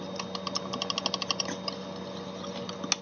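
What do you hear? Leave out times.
A wire whisk beating batter in a bowl: quick runs of metal clinks against the bowl's side.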